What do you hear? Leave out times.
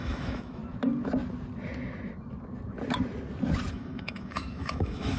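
A hand rummaging inside a small wooden box.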